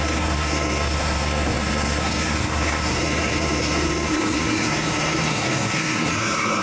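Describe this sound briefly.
Caterpillar 252 skid steer's diesel engine running steadily while working.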